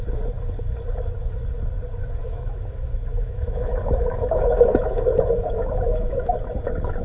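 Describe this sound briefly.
Water sloshing and gurgling, uneven and continuing throughout.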